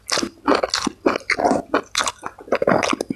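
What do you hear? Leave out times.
Close-up chewing and crunching of food: rapid, irregular crunches and wet chewing as raw vegetables such as long beans and green chilies are bitten and eaten with rice.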